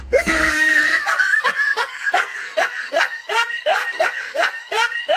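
A person laughing hard in a rapid, even run of short 'ha' pulses, about three a second, stopping shortly before the end.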